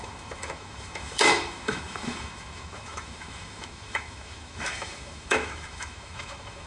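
Sharp metallic clinks of a hand wrench working the bolts of a Saab 900 clutch pressure plate. There are two loud clinks, about a second and a half and five and a half seconds in, with a few fainter taps between.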